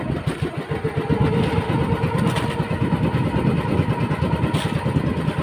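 Inboard engine of a motorized outrigger fishing boat running steadily with a fast, even pulsing, the boat under way at sea.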